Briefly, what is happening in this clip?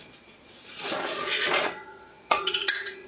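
Sheet-metal parts of a Rolls-Royce Viper jet engine combustor clanking and scraping against each other and the steel workbench as the perforated flame-tube liner is pulled from its casing, with ringing metal tones.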